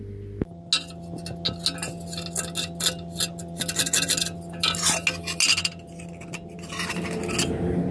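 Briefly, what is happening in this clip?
Fingers scratching and picking at flaking rust on a steel garden trowel blade and shifting it on a metal bench top.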